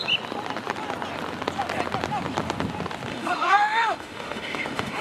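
Rain pattering steadily in many small drop clicks on an outdoor field. A brief high chirp sounds just under half a second in, and a voice calls out in the distance about three and a half seconds in.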